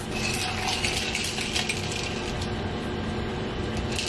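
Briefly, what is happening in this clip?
Matcha being mixed in a glass jar.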